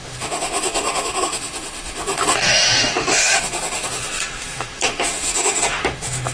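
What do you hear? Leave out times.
Graphite pencil scratching faintly on notepad paper in short shading strokes, with a few soft ticks.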